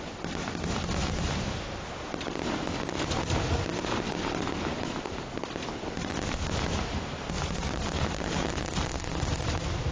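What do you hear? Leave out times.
Aerial fireworks display: a dense barrage of shell bursts, booms and crackling.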